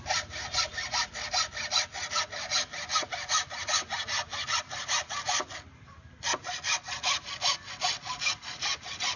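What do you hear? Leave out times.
Hacksaw cutting through green bamboo.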